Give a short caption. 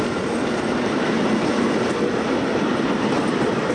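Steam-hauled train of vintage passenger coaches passing close by at speed, a steady loud noise of wheels running on the rails.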